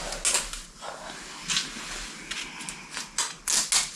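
Thin plastic protective film crackling in irregular sharp snaps as it is peeled off and handled on a plastic hood bug deflector. The sharpest snap comes right at the start, with a quick cluster of snaps near the end.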